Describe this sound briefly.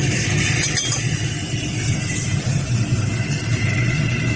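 Steady low hum of running industrial machinery.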